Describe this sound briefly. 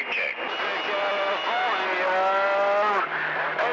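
CB radio receiver tuned to channel 28 picking up skip: a steady hiss of band noise with faint, garbled voices under it. Steady whistling tones from stations transmitting over one another come and go.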